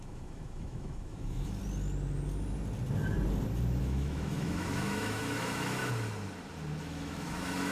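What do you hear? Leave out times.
Isuzu KB300's 3.0-litre four-cylinder turbo-diesel engine and exhaust, heard from beneath the truck.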